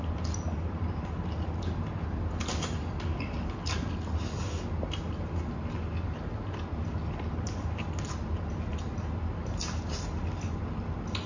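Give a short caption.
Close-up eating sounds: chewing, lip smacks and fingers squishing through rice and fish, as scattered small clicks, over a steady low hum.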